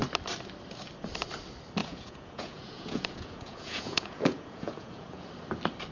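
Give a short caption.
Footsteps walking on a packed-earth yard: irregular soft steps with scattered short clicks and taps.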